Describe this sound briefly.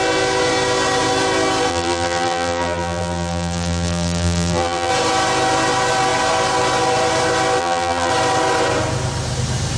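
Air horn of a GE ES44AC diesel locomotive sounding a series of long chord blasts as it approaches a grade crossing: the standard crossing warning. Diesel rumble grows louder as it nears.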